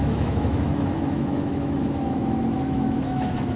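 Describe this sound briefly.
Cummins ISB6.7 diesel engine of an ADL Enviro400 double-decker bus running as the bus drives along, heard from inside the lower deck as a steady low drone.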